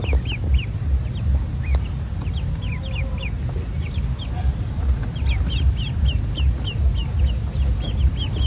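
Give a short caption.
A brood of ducklings peeping: a constant chorus of short, high, falling peeps from many birds at once, over a steady low rumble.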